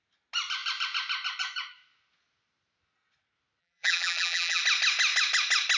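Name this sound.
parakeet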